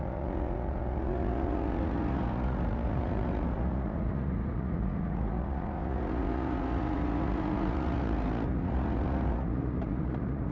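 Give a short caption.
Kawasaki KLX250S single-cylinder four-stroke engine under way, its revs climbing and falling.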